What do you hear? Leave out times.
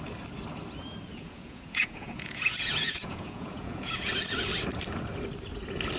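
Fishing reel cranked in short bursts with a light whirring hiss as a surface lure is worked back across the water, with a few small clicks.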